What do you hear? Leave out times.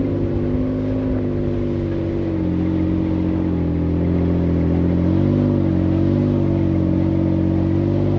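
Recovery truck's engine running under steady load while towing a pickup up a slushy snow road. The revs rise and fall several times.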